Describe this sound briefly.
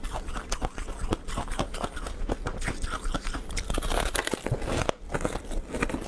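Biting into and chewing a crispy fried, crumb-coated snack: a dense, unbroken run of crackly crunches.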